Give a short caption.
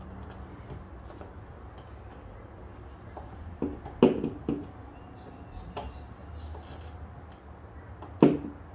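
Irregular sharp knocks and clicks of a rebuilt brake master cylinder being handled and set down on a work table, about eight in all, with a faint steady hum underneath.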